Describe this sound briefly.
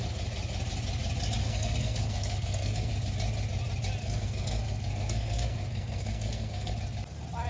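Engines of American show cars running at low speed as they drive slowly past one after another.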